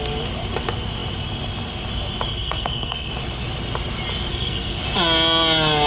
United States Minor Outlying Islands - laysan albatross dancing ...
Sand Island ... Midway Atoll ... laysan albatross dancing ... Sony ECM 959 one point stereo mic to Sony Minidisk ... background noise ...
25 December 1997, 10:30